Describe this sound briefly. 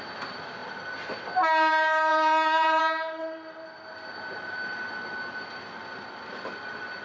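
Passenger coaches of a train hauled by a GM GT-22CW diesel locomotive rolling past, wheels clicking over the rail joints.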